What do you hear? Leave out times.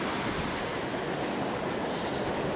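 Clear Creek rushing fast over boulders and through whitewater riffles: a steady, unbroken rushing of water.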